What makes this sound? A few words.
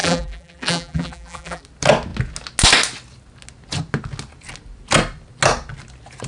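slime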